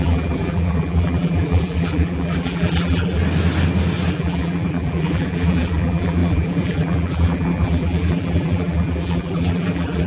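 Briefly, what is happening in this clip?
Damp sand-cement being crumbled and sifted by hand: gritty crunching and the crackle of falling grit, over a steady low rumble.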